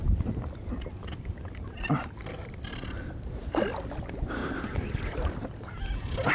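Water lapping and gurgling close by, broken by a few short splashes and gurgles; the loudest comes near the end.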